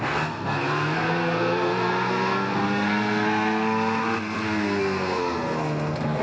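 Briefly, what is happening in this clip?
Race car engines running hard as cars lap a figure-8 track.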